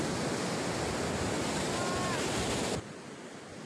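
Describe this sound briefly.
Ocean surf washing onto a sandy beach, mixed with wind rumbling on the microphone.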